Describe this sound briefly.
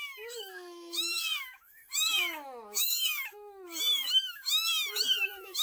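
Young kittens meowing repeatedly in high cries that rise and fall in pitch.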